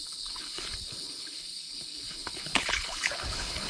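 Water splashing and sloshing as a hooked bowfin thrashes at the surface and is worked toward a landing net. The water is fairly calm at first, with a flurry of splashes starting about two and a half seconds in.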